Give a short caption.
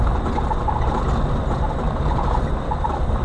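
Interior sound of a car driving, picked up by a windshield dashcam: steady engine and tyre rumble on a rough road surface, with small repeated ticks and rattles.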